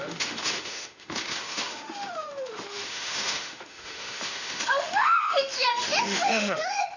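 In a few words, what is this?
wrapping paper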